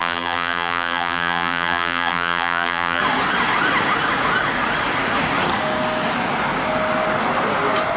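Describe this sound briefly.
Emergency vehicle sirens over city traffic. It opens with a slow rising-and-falling wail from a private ambulance.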